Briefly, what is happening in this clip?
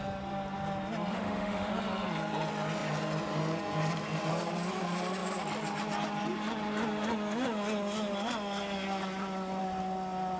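Radio-controlled speedboat running at speed on open water, its motor giving a steady drone with small shifts in pitch.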